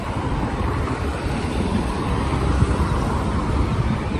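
Road traffic on a wide city avenue: cars and an articulated city bus driving past, a steady low rumble of engines and tyres.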